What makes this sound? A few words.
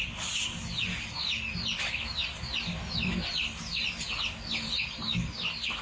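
bird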